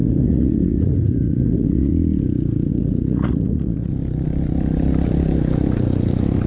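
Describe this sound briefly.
Motorcycle engine running steadily while the bike is ridden.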